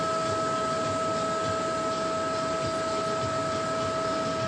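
Electric blower fan of an inflatable bouncy castle running, a steady drone with a constant whine over it.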